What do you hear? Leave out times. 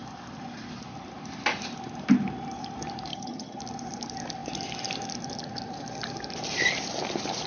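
Kitchen cooking sounds.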